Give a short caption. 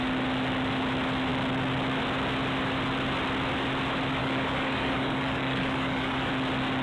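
RC airplane's 1400kv brushless outrunner motor and propeller heard from an onboard camera, humming at a steady pitch over heavy wind rush.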